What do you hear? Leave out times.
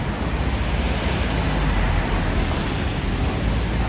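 City street traffic: cars and small trucks driving past, a continuous rumble of engines and tyres that swells and fades as vehicles go by.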